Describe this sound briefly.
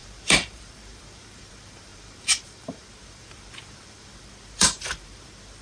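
Playing cards being flicked over and laid down on a table mat.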